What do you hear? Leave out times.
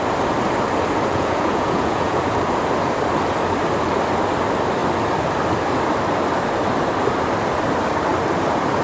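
Fast river current rushing steadily, an even wash of water noise.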